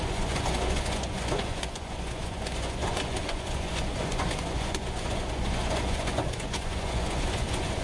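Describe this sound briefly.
Heavy rain drumming on the windshield and body of a Citroën Jumper van, heard from inside the cabin as a dense patter of small ticks, over the steady low rumble of tyres on a wet motorway.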